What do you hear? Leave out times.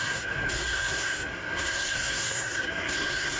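Wood lathe running with a steady high whine while a hand-held turning tool cuts the spinning wooden spindle. The scraping hiss of the cut comes and goes as the tool is pressed in and eased off.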